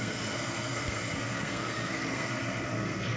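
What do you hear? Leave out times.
Toilet tank refilling through a newly installed float-cup fill valve: water rushing and hissing steadily into the tank.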